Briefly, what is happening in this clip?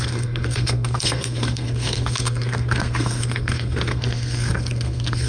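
Scattered soft crinkles and small clicks of plastic photocard sleeves and binder pages being handled, over a steady low hum.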